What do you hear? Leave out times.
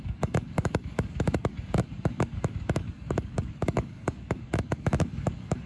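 A fireworks display: aerial shells bursting one after another in a dense, loud run of booms and crackling, with only brief lulls.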